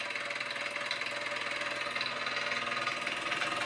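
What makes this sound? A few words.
steam engine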